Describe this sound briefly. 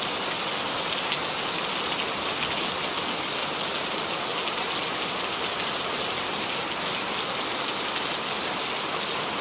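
Heavy rain falling steadily, a dense even patter of drops.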